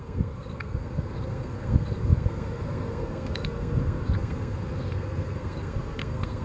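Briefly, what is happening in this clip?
A Norfolk Southern freight train's diesel locomotive approaching, its engine and wheels on the rails making a steady low rumble.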